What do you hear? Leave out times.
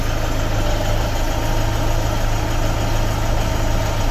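Diesel engine of an Iveco 72C17 refrigerated truck idling with a steady low hum.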